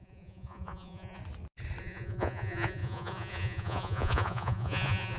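Footsteps on rocky dirt, starting after a brief dropout about one and a half seconds in and getting louder toward the end, with scattered clicks.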